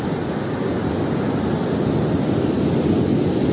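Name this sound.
sea waves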